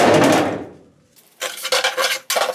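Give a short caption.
Metal caulking gun clicking and clattering as seam sealer is squeezed into the floor-pan seams of a truck cab.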